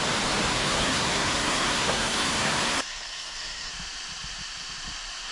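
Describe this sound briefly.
Steady rushing noise with no engine note.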